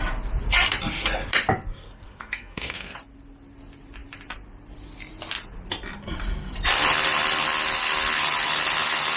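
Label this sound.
power ratchet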